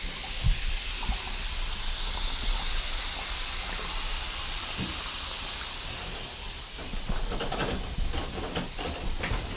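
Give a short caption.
A steady high hiss.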